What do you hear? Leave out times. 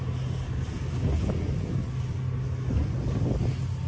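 Outboard motor of a small open fishing boat running steadily under way, with the hull thumping and splashing through choppy water and wind on the microphone.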